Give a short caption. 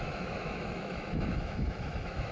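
Portable gas stove burning under a pot of boiling water, a steady rushing sound with wind buffeting the microphone.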